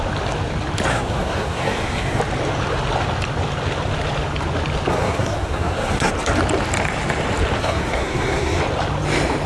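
Water lapping against a bass boat's hull with wind on the microphone, steady throughout, with a few light clicks.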